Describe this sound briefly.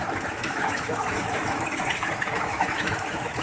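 Steady heavy rain on a tin roof and foliage, with runoff pouring off the roof edge in a stream and splashing below.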